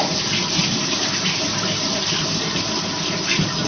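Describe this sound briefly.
Kitchen tap running into a stainless-steel sink while an orange is rinsed under the stream.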